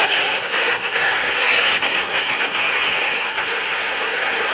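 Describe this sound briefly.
Traxxas Rustler RC truck's electric motor and drivetrain whining, rising in pitch again and again as it accelerates, over a steady hiss of its tyres on wet pavement.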